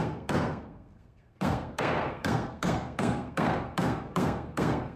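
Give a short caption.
Hammer driving nails into wooden boards.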